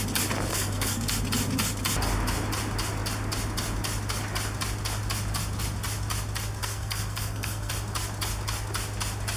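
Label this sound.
scrubbing brush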